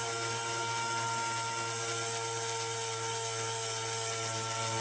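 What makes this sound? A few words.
sander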